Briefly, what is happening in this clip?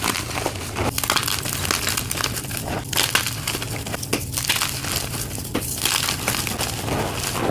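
Blocks of dyed chalk crushed and crumbled by hand: a dense, irregular run of crisp crunches and crackles as pieces snap and break down into powder.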